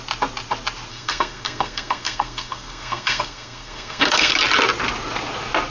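Aviation tin snips cutting through a plastic bucket lid: a string of sharp snip clicks, with a louder crackling clatter of plastic about four seconds in, followed by a few more clicks.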